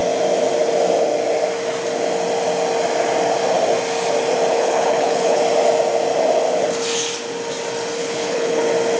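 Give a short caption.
Multipro vacuum cleaner running with a steady whine, its nozzle sucking dust and thread lint out of the underside of an industrial buttonhole sewing machine.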